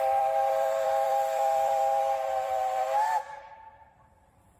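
Steam locomotive whistle blowing one long, loud chord of three notes over hissing steam. It wavers briefly and then cuts off sharply about three and a half seconds in.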